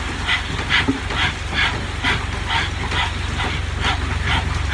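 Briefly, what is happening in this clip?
Several people panting rapidly through open mouths with tongues out in a Kundalini breathing exercise. The short, sharp breaths keep an even, fast rhythm.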